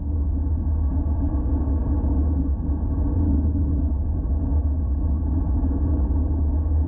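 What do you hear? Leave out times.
Steady low rumble of wind and road noise on an action camera's microphone while a road bike is ridden.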